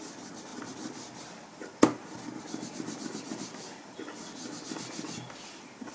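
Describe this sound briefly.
Wooden edge slicker rubbed back and forth along a waxed leather edge in repeated strokes, burnishing the melted wax down into the edge so that it becomes dense and polished.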